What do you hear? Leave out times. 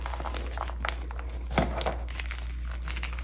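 Soft dyed gym chalk blocks crushed and crumbled by hand into a bowl of chalk crumbs and powder: a run of crunches and crackles with a few sharper snaps.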